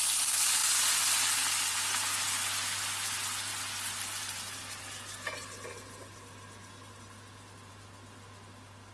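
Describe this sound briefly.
Wontons sizzling in hot oil in a steel frying pan, with small ticks and taps as they are set down, over a steady low hum.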